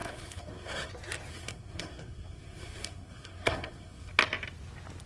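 Pull-down projection screen being set in place: light mechanical clicks and knocks from its spring-roller latch and bottom bar, two sharper ones a little past halfway, over a low steady room hum.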